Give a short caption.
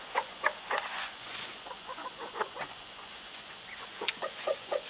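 Backyard hens clucking.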